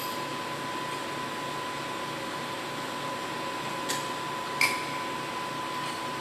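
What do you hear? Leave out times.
Steel lifting chains and hooks clinking and clanking against steel test-weight frames as a crane sling is handled: a handful of sharp metallic clinks.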